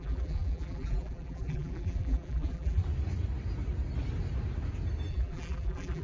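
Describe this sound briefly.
Freight train's boxcars and tank cars rolling past.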